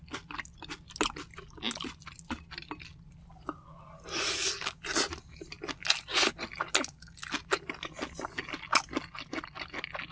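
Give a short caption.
Close-miked chewing of a mouthful of soy-sauce-marinated shrimp and rice.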